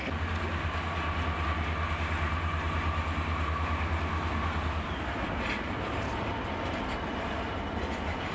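Class 66 diesel freight locomotive running as it approaches slowly: a deep, pulsing engine throb that eases off about four and a half seconds in, over the noise of wheels on the rails.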